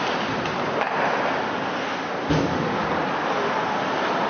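Ice hockey play on the rink: skates scraping and carving the ice, with one sharp knock a little under two and a half seconds in.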